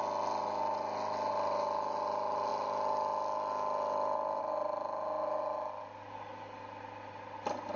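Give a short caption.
Gouge cutting a spinning wood blank on a lathe running at about 1500 RPM: a steady, even cutting sound over the lathe's motor hum, a pretty smooth cut.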